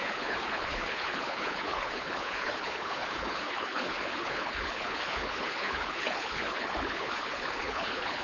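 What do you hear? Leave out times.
Fast-flowing river running over rocks and small rapids: a steady, even rush of water.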